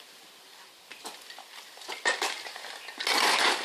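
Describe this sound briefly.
Bricks breaking loose from the top of a brick wall being pushed over with a long pole, clattering down onto rubble in two bursts.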